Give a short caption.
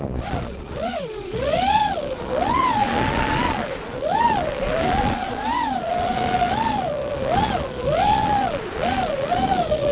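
FPV racing quadcopter's electric motors and propellers whining.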